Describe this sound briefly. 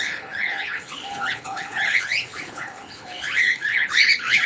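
A colony of cockatiels calling and chirping.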